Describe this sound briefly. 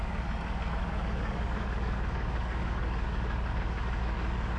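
Ford 5610 tractor's 4.2-litre four-cylinder diesel idling steadily with a low, even rumble.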